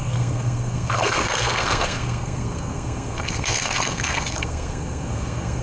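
Water splashing and sloshing beside a kayak as a hand dips into it, in two short bursts about two seconds apart.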